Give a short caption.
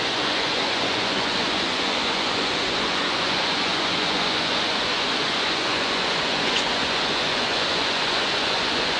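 Waterfall: water falling from a height onto rocks in a steady, even rush.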